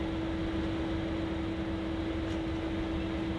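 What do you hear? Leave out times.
V/Line N class diesel-electric locomotive's EMD V12 two-stroke diesel running, a loud steady hum with a constant tone.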